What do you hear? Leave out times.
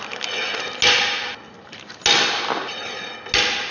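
Wrought iron square spindles clanking as they are shoved into place in a cedar rail board.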